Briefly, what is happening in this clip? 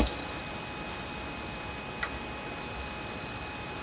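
A few short sharp clicks over a faint hiss.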